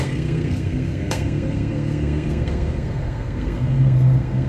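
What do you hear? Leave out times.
Butcher's cleaver chopping meat on a block: five sharp, irregular chops, over a steady low engine-like hum.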